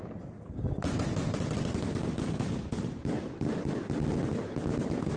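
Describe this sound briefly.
Genesis compound firework cake firing shot after shot in rapid succession, a dense run of bangs and crackles.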